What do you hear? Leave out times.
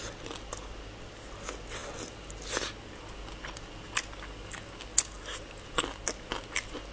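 Close-miked biting and chewing of crispy roast pork belly, the crisp skin crunching in a string of irregular sharp crackles.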